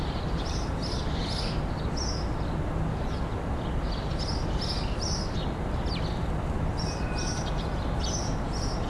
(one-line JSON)
{"title": "Rue Jean Fleuret, Bordeaux, France - The brutalist showpiece 02", "date": "2022-02-12 09:15:00", "description": "Mériadeck is the “post-apocalyptic” concrete district of Bordeaux.\nIt was built in the 1960’s, wiping out a former working-class neighborhood that had become unhealthy.\nIt is part of the major urban renewal programs carried out after the Second World War in France that embraced the concept of urban planning on raised concrete slabs from the 1950s", "latitude": "44.84", "longitude": "-0.58", "altitude": "18", "timezone": "Europe/Paris"}